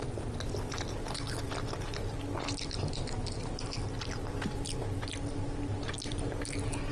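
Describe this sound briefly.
Close-miked biting and chewing of crisp deep-fried momos: many sharp crunches and crackles of the fried pastry shell over continuous moist chewing.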